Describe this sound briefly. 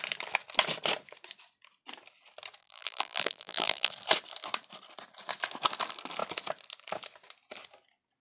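Foil wrapper of a Yu-Gi-Oh! booster pack being torn open and crinkled in the hands, in several long bursts of rustling and crackling.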